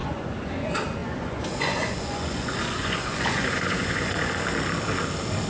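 Handheld battery milk frother whirring in a glass of milk, frothing it, starting about one and a half seconds in after a single click.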